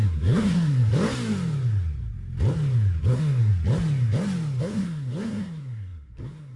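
Suzuki Hayabusa's inline-four engine, fitted with a Scorpion aftermarket slip-on exhaust, being revved in quick throttle blips, about one every half second or so. Each blip rises sharply in pitch and then falls back toward idle, and the sound fades out near the end.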